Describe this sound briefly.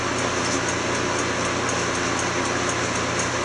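Steady room noise, an even hiss over a low hum.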